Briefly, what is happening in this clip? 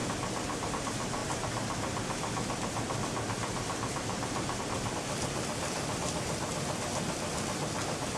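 Water-wheel-driven flour mill machinery running with a steady, dense mechanical rattle and clatter.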